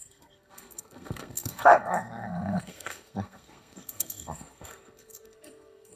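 A German Shepherd and a Boxer growling as they play-fight, with one loud growl about one and a half seconds in and shorter growls around it, among scattered short clicks; it quietens in the last couple of seconds.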